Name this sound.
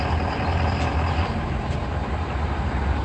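truck engine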